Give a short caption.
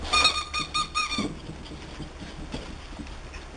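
French bulldog puppies at play.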